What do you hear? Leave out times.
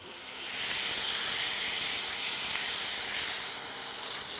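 Sandpaper held against a walnut handle spinning on a wood lathe.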